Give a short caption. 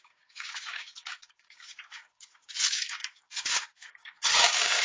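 Magazine paper rustling as it is handled.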